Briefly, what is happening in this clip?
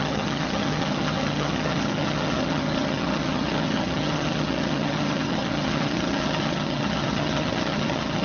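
Small petrol engine of a portable soil drilling rig running steadily under a drilling load, its pitch and loudness even throughout.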